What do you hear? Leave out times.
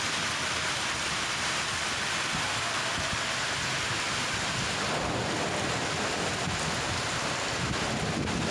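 Steady heavy rain with car tyres hissing through water on a wet street.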